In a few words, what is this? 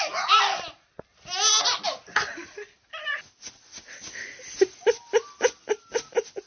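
baby laughter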